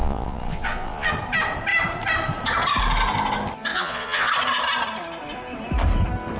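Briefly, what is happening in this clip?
Wild turkey gobbling: a run of about seven quick notes.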